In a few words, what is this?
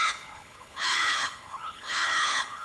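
raven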